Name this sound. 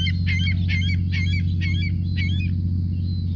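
gull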